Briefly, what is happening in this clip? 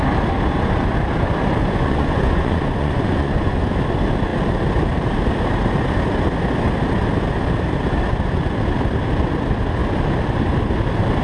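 Subaru BRZ tS driving, heard from a camera mounted outside on the hood: wind and road noise over the car's flat-four engine.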